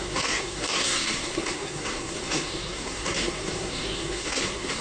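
A few faint, sharp clicks scattered irregularly over a low steady hum.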